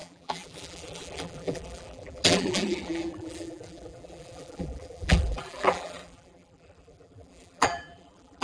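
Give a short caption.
Chef's knife chopping fresh cilantro on a wooden cutting board: irregular runs of quick taps with pauses between, and the blade scraping the chopped herbs across the board.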